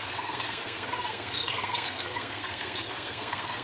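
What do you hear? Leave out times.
Taiwan barbet calling.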